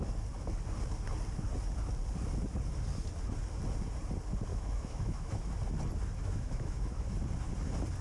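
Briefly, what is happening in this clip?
Steady wind rumble on the microphone of a camera riding a moving dog sled, over the scraping hiss of the sled runners on packed snow.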